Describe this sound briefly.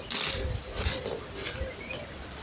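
Wild birds calling in spring: short, sharp, high chirps at irregular intervals.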